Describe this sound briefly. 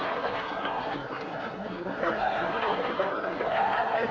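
Studio audience laughing, loud and sustained.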